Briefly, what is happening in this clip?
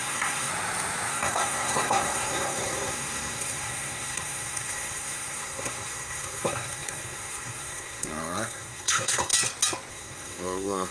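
Ground beef sizzling as it starts frying in a hot pot.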